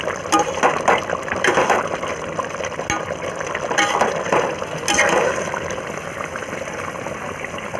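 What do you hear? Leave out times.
Chicken gravy boiling hard in a metal pot, bubbling steadily, with scattered sharp clicks and knocks of a metal spatula or ladle against the pot.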